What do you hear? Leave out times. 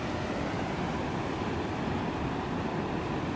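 Firehole Falls: the Firehole River's whitewater pouring over a rock ledge into the canyon, a loud, steady rush of falling water.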